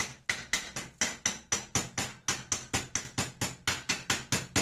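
Chipping hammer knocking slag off a fresh stick-electrode weld bead on a steel plate: rapid sharp metallic taps, about five a second, each with a short ring, with a brief pause about two seconds in.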